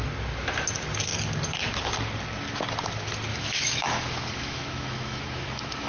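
Short bursts of metal jingling and clinking from a dog's collar tags and leash clip as the dog moves, five or six in all, the sharpest about three and a half seconds in and near the end.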